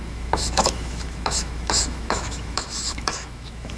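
Chalk writing on a chalkboard: a string of sharp taps about every half second, with faint scratching strokes between them, as figures are written.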